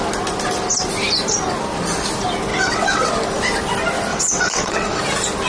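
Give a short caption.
Small birds chirping: short, high chirps come irregularly throughout.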